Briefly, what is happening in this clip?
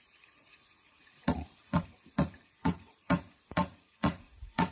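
Repeated chopping with a blade into wood. After a few scattered knocks.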